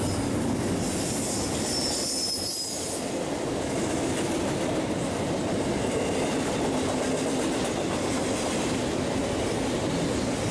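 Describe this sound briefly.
Double-stack intermodal well cars of a freight train rolling past: a steady rumble and clatter of steel wheels on the rails.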